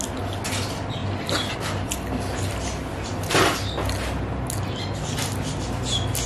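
Eating sounds: chewing with the mouth closed and fingers pinching and gathering food on a plate, in small scattered clicks, with one louder sharp sound a little past halfway, over a low steady hum.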